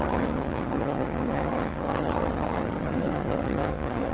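Loud, steady jet noise from a JASDF F-15J fighter's two F100-IHI-220E turbofan engines as the jet flies overhead.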